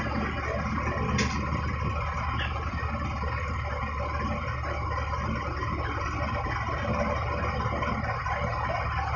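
Steady machine hum with a faint high whine, and a single sharp click about one and a half seconds in, during screwdriver work on a plastic refrigerator fan-motor housing.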